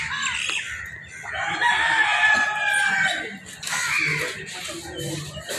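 A rooster crowing once, a long drawn-out call starting about a second in, with other birds calling in short arched calls before and after it.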